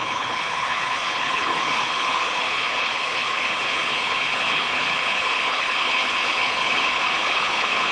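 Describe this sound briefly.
Electric heat gun running.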